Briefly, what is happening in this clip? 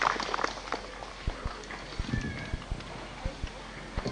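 A crowd applauding.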